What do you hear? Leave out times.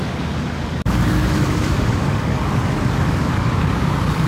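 Road traffic going by in a steady rumble.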